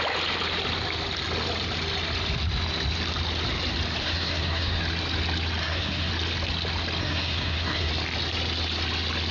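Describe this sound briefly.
Water lapping and trickling around a swimming pug, with a few brief splashes from its paddling.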